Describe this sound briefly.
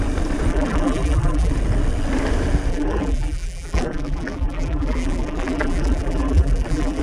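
Mountain bike descending a dirt trail at speed: tyres rolling over dirt and wind rushing over the microphone, with a steady buzz that breaks off briefly a few times.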